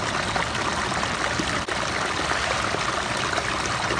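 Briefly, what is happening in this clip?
Water running and splashing over rocks in a small cascade close to the microphone, a steady trickling and spilling.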